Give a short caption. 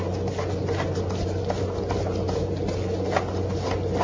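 A screwdriver turned by hand, driving a screw in until hand snug: faint, irregular small clicks and scrapes of metal tool on screw and plastic housing, over a low steady hum.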